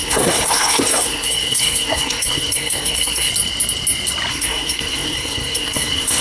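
Scattered rustles and knocks of an angler handling a fishing rod among dry reeds and grass while setting into a fish, the loudest in the first second and again around six seconds in, over a steady high chirring of night insects.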